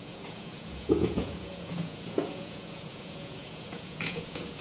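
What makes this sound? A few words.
stirring spoon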